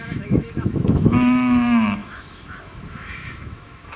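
A Hallikar bull mooing once, a single call about a second long that drops in pitch as it ends.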